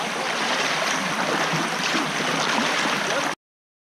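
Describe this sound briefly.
Water rushing and splashing around a kayak as it is paddled: a steady hiss with small scattered splashes.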